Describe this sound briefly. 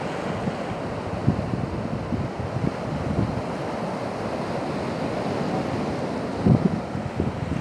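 Surf: small waves breaking at the shoreline and washing up the sand around a rock, a continuous foaming wash that swells and ebbs.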